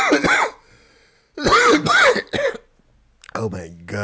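A man laughing hard: two high-pitched squealing bursts of laughter, then lower laughter near the end.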